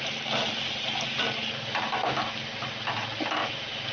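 Green peas tipped into thick masala gravy in a steel kadhai, then stirred with a wooden spatula: soft wet scrapes and a few knocks against the pan, over a low steady hum.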